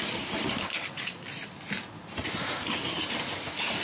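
Cardboard shipping box being handled and turned: faint rustling and scraping with a few light clicks and knocks, the sharpest one near the end.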